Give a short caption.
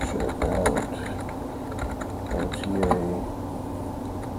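Keystrokes on a computer keyboard, typed in short irregular runs, over a steady low hum.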